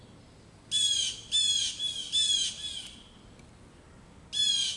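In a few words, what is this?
blue jay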